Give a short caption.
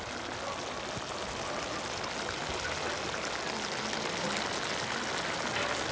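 Vegetables sizzling and bubbling in a metal pan over a wood fire.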